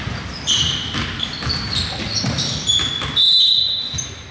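Basketball game play: the ball bouncing on a hardwood court and players' sneakers squeaking, a string of short high squeaks with one longer squeak about three and a half seconds in.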